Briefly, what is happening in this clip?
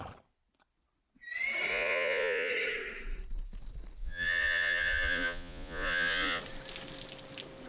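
Horses whinnying: several quavering neighs.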